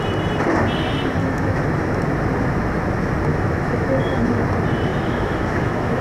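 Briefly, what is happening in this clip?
Steady background hiss of room or street noise.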